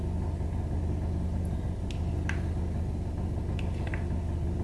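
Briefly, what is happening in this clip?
Steady low hum, with a few faint light clicks scattered through it.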